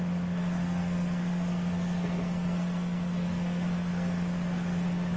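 A steady low machine hum with an even hiss behind it, holding at one pitch and level throughout.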